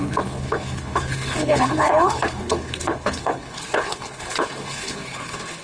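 Kitchen knife chopping through boiled pork offal onto a cutting board: about a dozen sharp knocks, roughly two to three a second, stopping a little before five seconds in.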